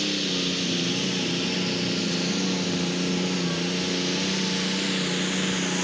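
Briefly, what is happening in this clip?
International super stock pulling tractor's turbocharged diesel held at high revs on the line with a thin whistle slowly rising.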